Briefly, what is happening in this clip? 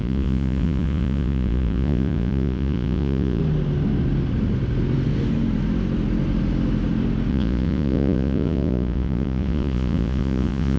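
Sport motorcycle engines running at low speed over a steady low rumble, the pitch rising and falling a few times with short blips of throttle.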